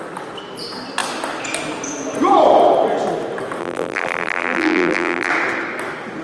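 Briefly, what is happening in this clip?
Table tennis ball clicking sharply off rackets and the table during doubles rallies, with voices in the hall and a few loud shouts from the players.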